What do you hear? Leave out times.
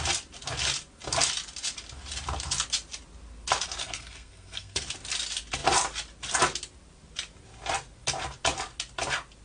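Bone folder rubbed and scraped in short, uneven strokes over freshly glued paper on a cutting mat, pressing the layers flat.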